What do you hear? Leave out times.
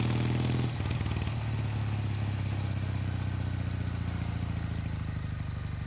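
Kawasaki W800 Street's air-cooled parallel-twin engine running on the move. Its pitch rises and drops several times as the throttle and gears change, under a hiss that comes and goes.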